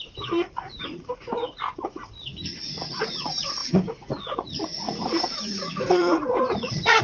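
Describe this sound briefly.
A flock of domestic hens clucking as they feed, with many short calls overlapping throughout.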